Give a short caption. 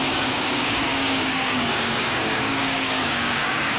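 Hobby stock race cars at speed on a dirt oval, several engines running hard and revving as the pack goes by, a loud continuous engine din whose pitch wavers up and down.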